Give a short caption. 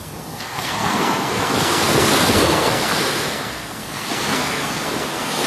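Small waves breaking and washing onto the shore.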